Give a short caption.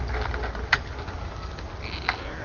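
Puppies eating crackers: faint, scattered crunches and sharp clicks at irregular intervals, with the plastic cracker jar being handled.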